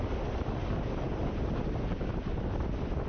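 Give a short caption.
Strong wind buffeting the microphone, with waves on the lake beneath it: a loud, steady rush.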